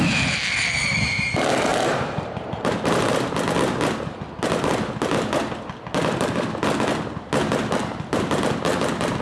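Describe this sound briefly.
Aerial fireworks bursting overhead.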